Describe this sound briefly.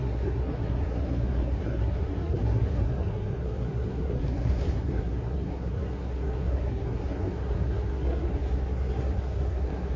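Steady low engine and road rumble heard from inside a vehicle's cab cruising at highway speed, with a faint steady hum over it.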